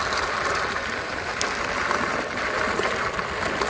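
Electric unicycle tyres rolling over a loose gravel track: a steady gritty hiss, with a few small scattered clicks of stones.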